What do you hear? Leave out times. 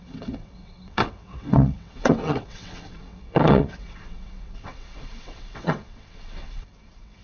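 Small wooden parts being handled on a tabletop.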